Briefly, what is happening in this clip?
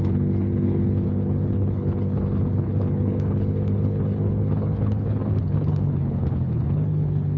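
Yamaha Virago XV535's 535 cc V-twin with a debaffled exhaust, rumbling steadily while riding at road speed. Its pitch rises and falls a little with the throttle.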